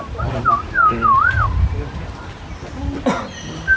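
A high whistle wavering up and down in pitch in a few short phrases, with faint low voices under it at the start. A single sharp squeak about three seconds in.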